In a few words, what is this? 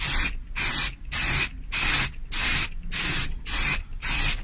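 spray can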